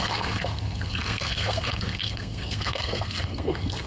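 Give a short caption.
Shallow paddy water sloshing, splashing and trickling in irregular bursts as a mesh ring-net fish trap is dragged through it and lifted, water running off the netting.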